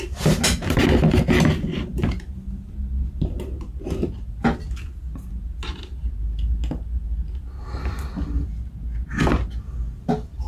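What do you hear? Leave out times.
Scattered clicks, taps and knocks of hands handling wires, a screwdriver and the plastic and metal lamp housing on a workbench.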